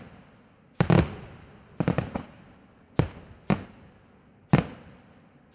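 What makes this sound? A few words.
fireworks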